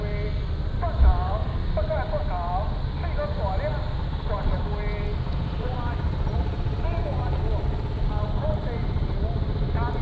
Xinying Rd., Magong City - The entrance to the market
The entrance to the market, the fish market
22 October 2014, 06:22